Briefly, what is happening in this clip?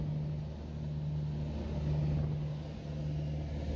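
Cabin drone of a light single-engine propeller airplane in cruise: the piston engine and propeller give a steady low drone with a pulsing throb.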